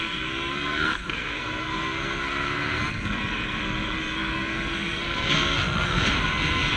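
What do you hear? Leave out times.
A 100cc two-stroke dirt bike engine accelerating through the gears.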